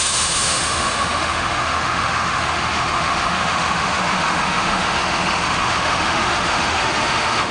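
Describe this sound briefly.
Gradall G3WD wheeled hydraulic excavator's engine running steadily.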